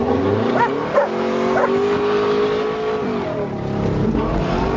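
Subaru Legacy's boxer engine revving under acceleration. It climbs in pitch, holds steady and falls away as the throttle is lifted, then picks up again near the end. A dog yips several times in the first couple of seconds.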